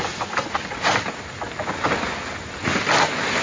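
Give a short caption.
Pole-mounted harvesting sickle (egrek) hacking at an oil palm.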